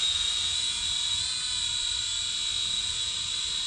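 Eachine E58 micro quadcopter in flight: its four 0720 coreless motors and small propellers make a steady high-pitched whine.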